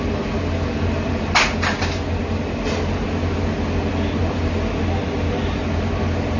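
A steady low hum with a few sharp clicks or knocks, the loudest about one and a half seconds in, a quick pair just after it and one more about three seconds in.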